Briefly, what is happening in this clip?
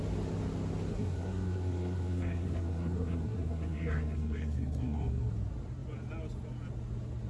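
Ford 302 V8 of a 1982 F-150 under hard acceleration, heard from inside the cab.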